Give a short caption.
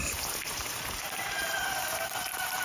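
Eggs frying in a nonstick pan on a camp stove.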